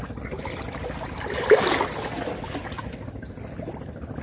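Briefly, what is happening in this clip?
Sea water sloshing and splashing among concrete breakwater blocks over a steady low rumble of wind and sea.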